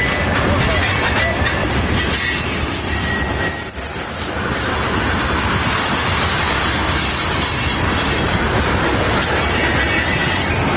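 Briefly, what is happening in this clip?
Freight train of covered hopper and tank cars rolling past close by: steady rumble of wheels on rail, with thin high-pitched wheel squeals coming and going.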